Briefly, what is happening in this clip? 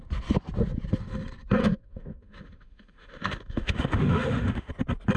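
Handling noise from a handheld action camera on a floating grip: irregular scraping and rustling as it rubs against a jacket and the berth.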